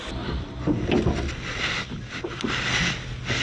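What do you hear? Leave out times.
Rustling and knocking as gear and clothing are handled in a small fishing boat.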